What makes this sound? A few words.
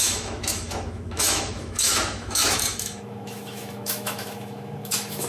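exhaust muffler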